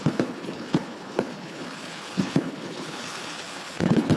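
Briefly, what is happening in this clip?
Fireworks display: aerial shells going off in an irregular string of sharp bangs over a steady crackling hiss.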